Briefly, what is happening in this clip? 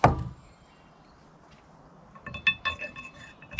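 Metal parts knocking and clinking with a brief ring as they are handled on an upright axle shaft.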